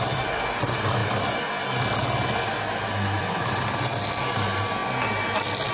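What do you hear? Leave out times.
Electric hand mixer running steadily, its beaters whipping a creamy no-bake cheesecake filling.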